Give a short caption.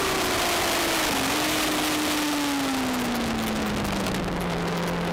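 Race car engine running hard and continuously. Its note climbs and falls slowly several times as the revs change.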